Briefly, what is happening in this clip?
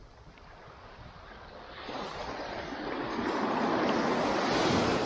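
Sea surf.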